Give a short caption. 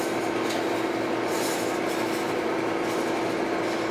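Steady machine hum with one unchanging low tone. Faint brief rustles of a shoelace being threaded and pulled come over it now and then.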